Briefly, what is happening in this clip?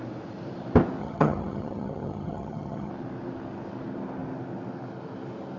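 Rocket fire from an MD 530F Cayuse Warrior attack helicopter.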